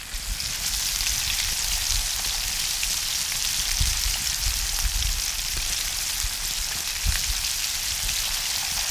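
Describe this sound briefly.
Brook trout fillets sizzling in a frying pan over campfire coals.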